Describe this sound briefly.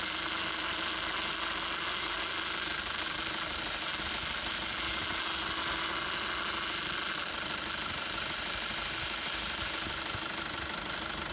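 SsangYong engine idling just after a start, with its power steering pump running.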